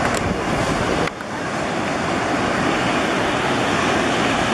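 Ocean surf breaking, with wind on the microphone: a steady rush of noise. Two sharp clicks in the first second and a half.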